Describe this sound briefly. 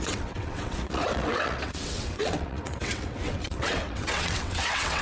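Fabric backpack and packing items handled by hand: cloth rustling and rubbing in irregular swishes, with a few soft thumps as a bottle is pushed into a side pocket.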